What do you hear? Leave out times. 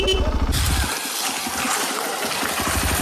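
Off-road motorcycle engine running with a rapid low pulsing as the bike climbs a dirt slope.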